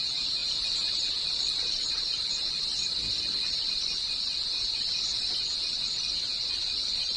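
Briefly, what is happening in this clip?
Crickets trilling steadily, one high unbroken note.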